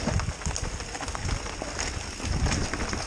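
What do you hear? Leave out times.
Mountain bike riding fast down a dirt forest trail, heard from a helmet-mounted camera. Wind buffets the microphone in uneven rumbles, with scattered knocks and rattles from the bike over bumps.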